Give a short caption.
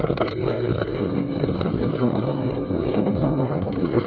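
Mountain bike ridden down a rough enduro trail: steady rolling and rushing noise with scattered clicks and rattles throughout.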